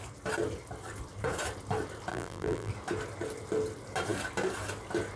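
Metal slotted spatula scraping and clinking against a steel plate and the pan as boiled taro pieces are pushed off into the gravy, repeated strokes about two a second. Under the strokes the gravy sizzles faintly in the pan.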